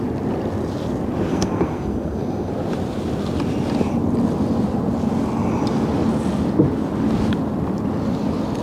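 Steady, low rushing noise of wind and water around a small aluminium fishing boat, with a few faint clicks and one sharper click about six and a half seconds in.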